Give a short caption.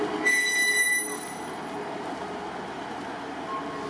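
ScotRail diesel multiple unit moving through a station, its engine running and wheels rolling.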